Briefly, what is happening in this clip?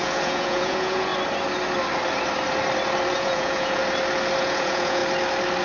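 Wacker Neuson EW100 wheeled excavator's diesel engine and hydraulics running steadily while it digs and swings.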